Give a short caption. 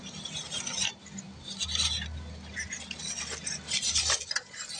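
Small electric RC crawler (MN99S Land Rover Defender, 1/12 scale) driving through a shallow rocky stream: water splashing and sloshing around its tyres, with irregular clicks and knocks of tyres on stones.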